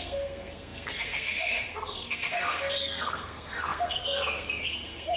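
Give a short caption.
Outdoor birdsong.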